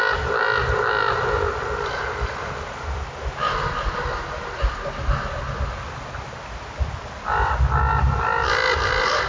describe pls
Soundscapes > Nature
Redwood Ravens in Canyon with Echos, Wing Flaps, and Rushing water
Ravens and other birds in the Redwoods forest of Humboldt California, recorded with a Tascam field recorder, lightly processed in Reaper using Fab Filter, Izotope RX
serene, redwoods, raven, canyon, natural, birdsong, birds, ambience, calming, ravens, water, field-recording, animals, animal, landscape, beautiful, trees, calm, echo, nature, spring, stream, ambiance, ambient, forest, tree